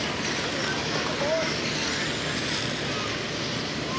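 Electric RC late-model dirt oval cars with 17.5-turn brushless motors running laps on a clay track: a steady hiss of tyres and drivetrains with a faint high motor whine.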